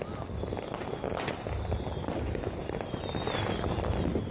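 Fireworks and firecrackers going off in a dense crackle of bangs and cracks, with several high whistles sliding down in pitch from whistling rockets.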